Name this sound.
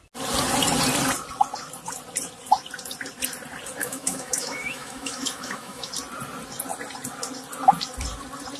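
rooster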